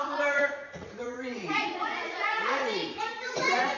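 Voices, mostly children's, talking and calling out.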